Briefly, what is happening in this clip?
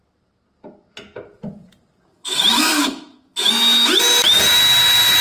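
Milwaukee Fuel cordless drill boring the first hole into an aluminium chassis panel.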